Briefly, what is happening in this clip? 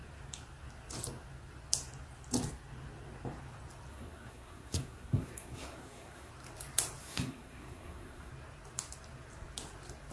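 Clear glitter slime made from clear glue being pressed, poked and stretched by hand. It gives faint, irregular squishy clicks and pops as air pockets are squeezed.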